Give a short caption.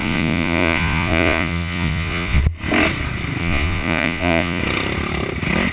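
Supermoto motorcycle racing, heard from the rider's helmet.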